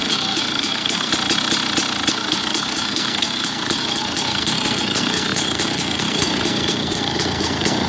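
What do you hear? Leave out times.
2015 Husqvarna TE250 two-stroke enduro engine idling with a steady pulse through its exhaust.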